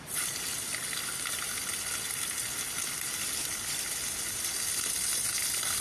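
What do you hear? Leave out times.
Chicken sizzling in a cast-iron skillet over a wood fire, with scattered pops and crackles.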